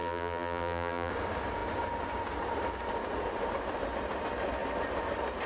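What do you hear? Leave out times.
A diesel freight train.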